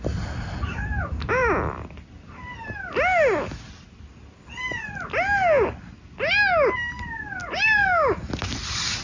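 Young kittens mewing: about five high, arching mews, each rising and then falling in pitch, about a second apart.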